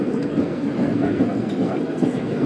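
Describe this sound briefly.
San Francisco cable car running along its rails, a steady rumbling clatter heard from on board.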